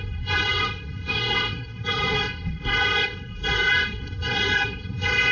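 A car horn honking over and over in an even rhythm, roughly once every three-quarters of a second, as a sounding car alarm does.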